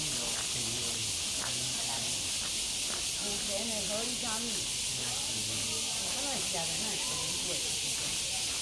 Fuyang Eco Park, 大安區, 台北市 - at the park entrance
at the park entrance, Cicadas cry, Footsteps, Pebbles on the ground
Zoom H2n MS+XY